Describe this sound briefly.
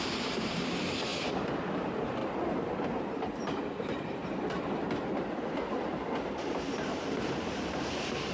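Large steam locomotive under way, hissing steam loudly from its cylinders.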